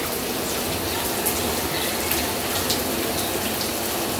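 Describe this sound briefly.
Steady rain falling.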